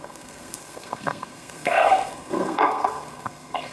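A man taking a drink from a glass, with soft mouth and swallowing sounds. There is a sharp click about three seconds in and a few small knocks.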